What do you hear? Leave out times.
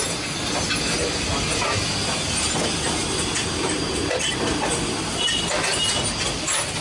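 Steady low machinery rumble with scattered light knocks and clicks, about a dozen of them; the disc grinder is not running.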